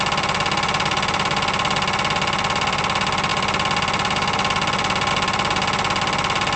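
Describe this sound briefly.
Film projector running: a steady mechanical whir with a fast, even rattle that does not change.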